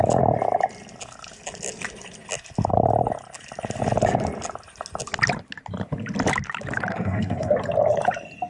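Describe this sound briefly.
A diver's breathing and exhaled bubbles, heard underwater.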